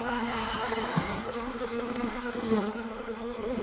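Buzzing of many honeybees flying around open hives, a steady hum, with a light knock about a second in and one bee swelling louder near the end as it passes close.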